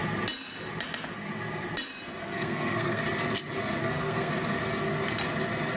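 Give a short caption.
Blacksmith's hand hammer striking hot steel on an anvil while forging tong jaws.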